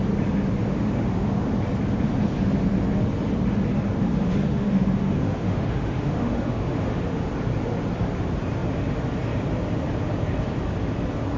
"Terrace at sunset in the time of COVID19, one year after" Soundscape
Chapter CLXII of Ascolto il tuo cuore, città. I listen to your heart, city
Wednesday, March 17th 202I. Fixed position on an internal terrace at San Salvario district Turin, 1 year and 1 week after first lockdown due to the epidemic of COVID19.
Start at 6:45 p.m. end at 7:13 p.m. duration of recording 27'45''